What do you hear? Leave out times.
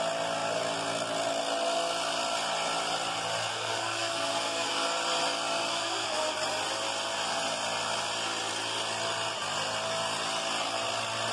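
Stihl BR 600 backpack blower's 4-MIX engine running, its pitch dipping as the throttle is eased off and rising again several times, with air rushing from the blower tube.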